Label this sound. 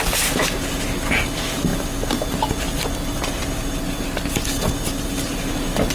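handling noise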